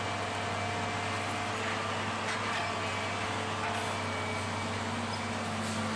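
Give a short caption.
Log truck's diesel engine running with a steady low drone over a broad rumble of road noise.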